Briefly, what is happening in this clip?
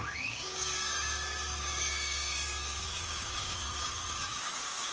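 DeWalt cordless circular saw running and cutting through a laminated chipboard sheet, a loud steady sawing noise.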